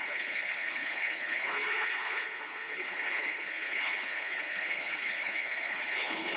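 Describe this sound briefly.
Lionel Vision GS-4 O gauge model steam locomotive's onboard sound system playing standing steam effects after start-up.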